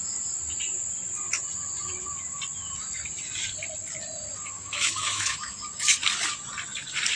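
Outdoor tropical ambience: a steady high-pitched insect trill, with scattered short bird chirps. From about halfway in, louder short bursts of rustling noise come in.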